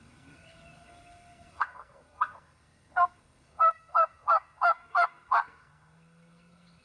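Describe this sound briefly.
A series of turkey yelps on a hunter's turkey call: three single sharp notes.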